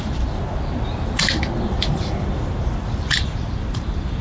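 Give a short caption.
Hoof knife blade shaving and cutting into a soft block, a scratchy scraping broken by sharp clicks and knocks.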